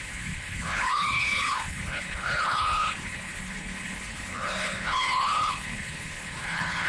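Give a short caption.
Domestic geese honking.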